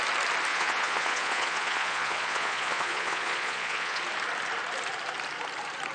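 A theatre audience applauding, a dense patter of many hands clapping that slowly dies down.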